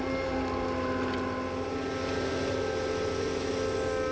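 Cat 390F excavator's C18 diesel engine running hard under load, with the steady whine of its hydraulic pumps on top; the pitch shifts slightly about two seconds in as the operator works the levers.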